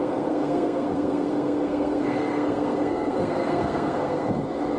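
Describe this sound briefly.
Case IH Axial-Flow combine harvester running while cutting wheat: a steady machine hum and whine of engine and threshing gear.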